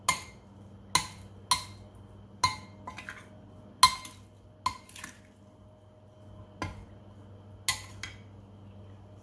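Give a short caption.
Serving spoon knocking against a ceramic bowl while a salad is tossed: a series of sharp clinks at uneven intervals, with a faint steady hum underneath.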